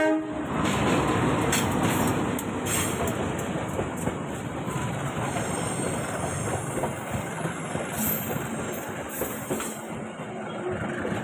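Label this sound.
passenger train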